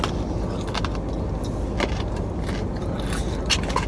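A person chewing and biting crispy lemon pepper dry-rub chicken wings, with a few short crisp crunches and mouth clicks over a steady low hum. A brief hummed "mm-hmm" comes at the very end.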